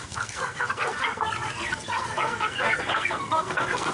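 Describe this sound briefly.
A large flock of free-range chickens clucking as they peck at scattered feed.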